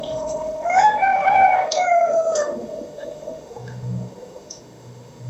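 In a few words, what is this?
rooster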